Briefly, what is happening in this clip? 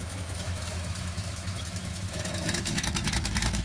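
A 383 V8 in a 1987 Chevrolet Monte Carlo SS running loud and being revved.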